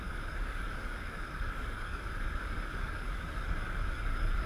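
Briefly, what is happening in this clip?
Wind rumbling on the microphone, a steady, uneven rumble with an even hiss over it.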